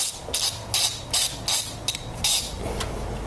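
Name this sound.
ratchet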